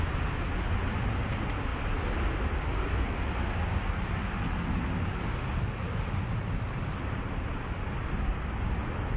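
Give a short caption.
Airbus A330-300's Rolls-Royce Trent 700 turbofan engines running at taxi power as the airliner turns onto the runway: a steady rumble and rush of jet noise.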